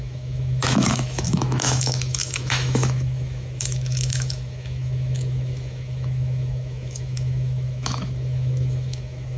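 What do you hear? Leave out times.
Packaging being torn open by hand: scattered light taps and short rustles.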